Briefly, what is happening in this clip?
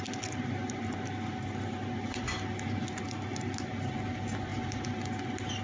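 Sun conure pecking and nibbling popcorn from a metal bowl.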